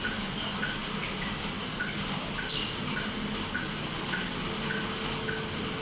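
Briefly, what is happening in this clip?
Aquarium water bubbling as a stream of air bubbles rises through the tank, over a steady hum.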